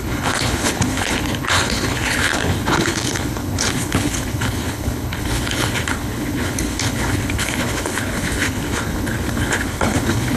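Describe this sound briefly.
Latex gloves being stretched, rubbed and pulled on by hand, crinkling with irregular sharp snaps.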